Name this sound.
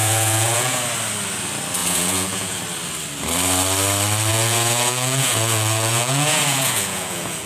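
chainsaw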